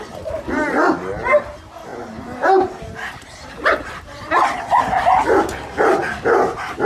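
Dogs barking, a string of about a dozen short barks that come faster in the second half.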